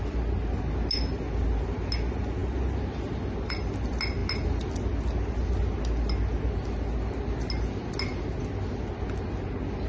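A face-pack brush clinking against a small ceramic bowl as a face-pack paste is stirred: about ten light, ringing clinks at uneven intervals, the sharpest about half a second in.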